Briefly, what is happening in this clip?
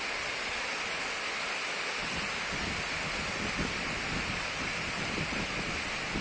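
Heavy rain falling steadily in a constant hiss.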